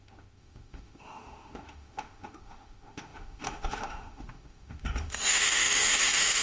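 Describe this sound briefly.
DeWalt 18V cordless drill with a 3 mm bit drilling out a pop rivet on a sliding door's lock plate.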